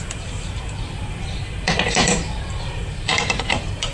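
Sharp metal clicks as a pressure regulator weight is fitted onto the vent pipe of a pressure cooker lid. There is a quick cluster of clicks about two seconds in and another near the end.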